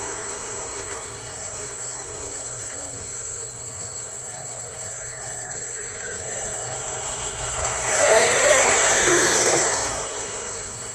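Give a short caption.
E-Flite Viper 90mm electric ducted-fan RC jet making fast passes at full throttle. Its whine swells as it comes by and drops in pitch as it goes away.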